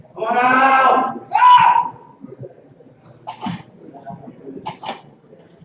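Shouting during a bench-press attempt: one long, strained yell and then a shorter shout, followed by a few short sharp knocks.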